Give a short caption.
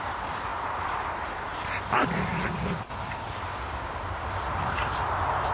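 Two Labrador retrievers play-fighting.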